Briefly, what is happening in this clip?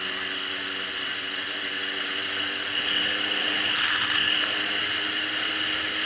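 Suzuki GSR750's inline-four engine running under way, its note climbing slowly in two long stretches as the bike gathers speed, over steady wind noise.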